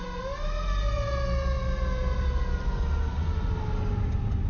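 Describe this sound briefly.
Fire engine siren wailing.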